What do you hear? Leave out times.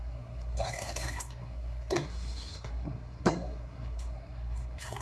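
Hot broth ladled through a plastic canning funnel into a glass jar.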